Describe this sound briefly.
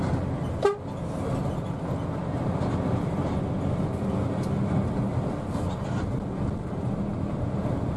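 Intercity bus running at speed, its engine and road noise heard from inside the cabin.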